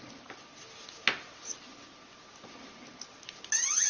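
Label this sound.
buzzer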